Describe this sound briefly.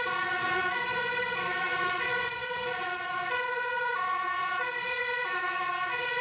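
Two-tone sirens of two Dutch fire engines on an urgent run, each stepping steadily between a high and a low note, the two sounding together out of step.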